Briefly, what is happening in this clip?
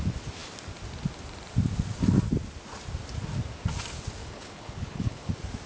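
Leafy branches rustling and bumping as a white plastic bucket is worked up through the foliage of a shrub, with irregular low knocks from handling.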